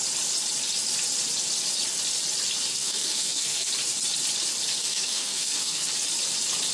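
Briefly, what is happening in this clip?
Korean abalone frying in melted butter in a small pan.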